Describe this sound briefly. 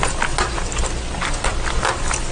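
Close-miked chewing of a mouthful of cold noodles in spicy sauce: irregular wet clicks and smacks of the mouth.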